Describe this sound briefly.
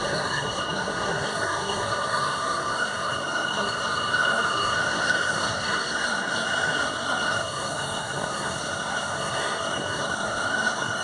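Fire truck engine running steadily, with a constant high whine over the rumble.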